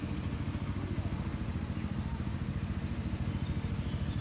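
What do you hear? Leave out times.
An engine running steadily with an even, rapid low throb.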